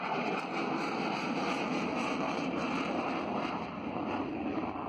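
Jet noise from an F/A-18 Super Hornet's twin turbofan engines flying its demonstration: a loud, steady rush heard from the ground.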